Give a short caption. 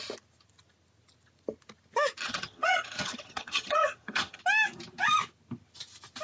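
A string of short, high-pitched calls that each rise and fall, with pauses between them.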